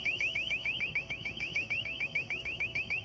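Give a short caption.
LRAD 450XL long-range acoustic hailer sounding its warning tone, heard about 700 m away.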